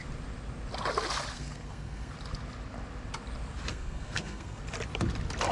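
Water splashing and sloshing beside a small boat as a hooked redfish is played close in, with one louder splash about a second in and a few sharp clicks later, over a steady low rumble.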